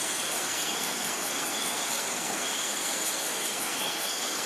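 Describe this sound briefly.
Insects chirping in fast, evenly repeating pulses over a steady hiss of background noise.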